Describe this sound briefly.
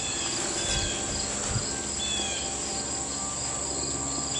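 Insects trilling steadily: a continuous high buzz with a faster pulsed call repeating underneath. A few short chirps and some faint clicks come in along the way.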